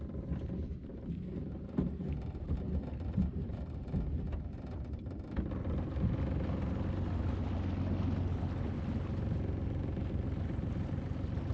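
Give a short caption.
Small outboard motor running steadily at low throttle, pushing the boat along, with a few short knocks against the hull.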